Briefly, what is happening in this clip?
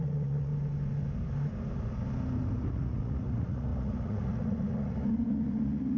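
Motorcycle engine pulling up a climb, its pitch holding, dropping and rising again several times with throttle and gear changes, over a low rumble of wind and road noise.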